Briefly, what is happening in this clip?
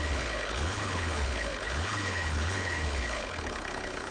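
Four-cylinder diesel engine with a rotary injection pump running.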